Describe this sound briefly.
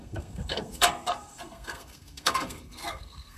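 Scattered metal clicks and clanks as a new lower ball joint is handled and fitted up against the steering knuckle of a truck's front suspension.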